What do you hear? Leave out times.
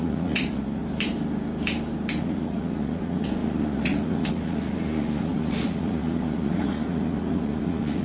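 Grooming scissors snipping the hair on a Yorkshire terrier's face: short, sharp snips in irregular clusters.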